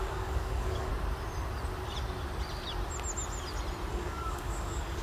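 Outdoor park ambience: small birds chirping in short, high calls, with a quick run of chirps about three seconds in, over a low steady rumble and a faint steady hum.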